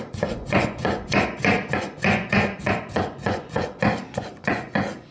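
Large kitchen knife chopping thin slices of raw zucchini into strips on a wooden cutting board: a steady run of sharp chops, about three a second, that stops just before the end.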